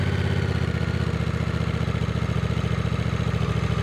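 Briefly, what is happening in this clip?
Honda Hawk 11's 1,082 cc liquid-cooled parallel-twin engine idling steadily, heard at the exhaust.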